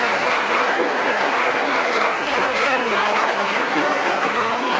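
Audience applauding steadily: many people clapping at once in a large hall.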